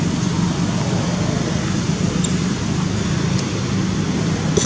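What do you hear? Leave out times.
A motor vehicle engine runs as a steady low hum.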